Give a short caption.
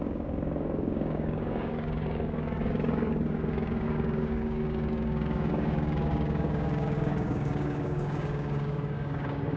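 A steady, pitched mechanical drone over a haze of street traffic.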